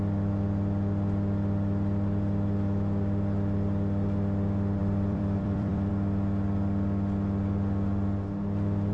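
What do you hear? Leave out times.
Light aircraft's engine and propeller running steadily in cruise, heard inside the cockpit of a Titan Tornado.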